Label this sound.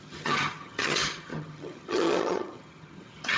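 toy barrel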